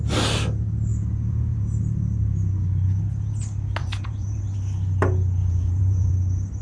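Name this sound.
motor hum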